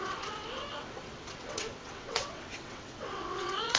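A cat meowing: a short call at the start, then one long meow that rises and falls in pitch near the end. A few light clicks, one sharp click about three and a half seconds in.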